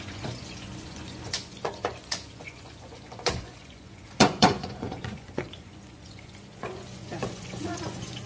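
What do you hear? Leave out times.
Oil frying faintly in a pan on a gas stove over a steady hum, with a few sharp clinks of utensils.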